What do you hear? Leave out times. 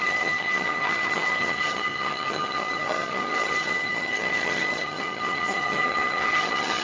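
Steam tram train running along the track, heard from a carriage, with clicks over rail joints.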